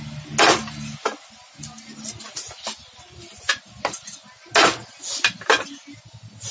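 Large kitchen knife knocking on a wooden chopping block as lemongrass stalks are cut: a few sharp, separate knocks, the loudest about half a second in and about four and a half seconds in, over a faint low hum.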